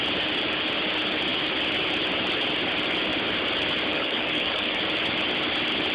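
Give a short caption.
Steady, loud drone of a light aircraft's engine and propeller heard inside the cabin in cruising flight, with faint steady engine tones under a loud rushing hiss.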